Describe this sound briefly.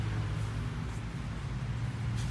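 Road traffic noise: a steady low engine rumble with a haze of passing vehicles, swelling and easing slightly.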